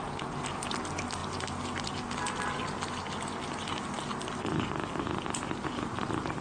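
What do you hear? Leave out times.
Kittens chewing cooked shrimp and lapping egg-yolk sauce close to the microphone, with many small wet clicks and a steady purr underneath.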